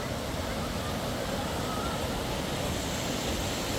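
Mountain stream rushing over small rocky cascades: a steady, unbroken rush of water.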